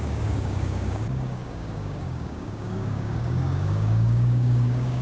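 Rushing river water over the engine of an off-road SUV driving through it. About two and a half seconds in, a Mahindra Scorpio's engine note rises and grows louder as it pushes through the current.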